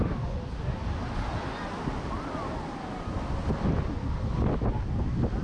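Wind buffeting the microphone with a low rumble, over the wash of surf and the voices of people on the beach.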